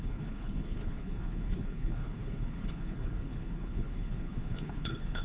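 Close-up eating sounds: noodles being eaten and chewed over a steady low background, with a few faint clicks. About four and a half seconds in, a single short ringing metallic clink of tableware.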